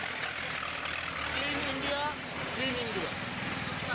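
Roadside traffic: a vehicle engine running close by, its low rumble turning into a rapid low throb in the second half, with a voice speaking over it.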